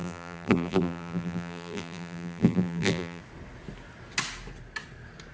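Flat-blade screwdriver prying at the plastic housing of a Rode NT-USB Mini microphone, with sharp clicks and knocks at uneven intervals as the tool tip and plastic parts snap and tap.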